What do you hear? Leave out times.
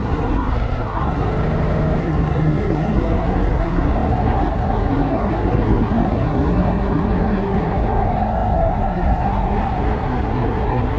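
Racing kart engine running hard under throttle.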